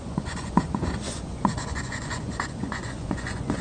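Pencil writing on lined notebook paper: faint, short strokes at an uneven pace.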